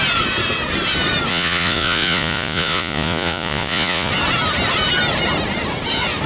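A dense colony chorus of black-tailed gulls, many birds calling over one another in short, mewing, cat-like cries with no pause.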